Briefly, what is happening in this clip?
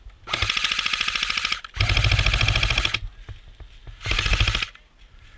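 Airsoft gun firing full-auto, the rapid mechanical rattle of an electric airsoft gun.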